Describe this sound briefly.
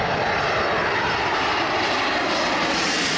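Twin-engine jet airliner on final approach passing low overhead.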